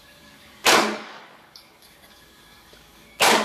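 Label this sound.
pistol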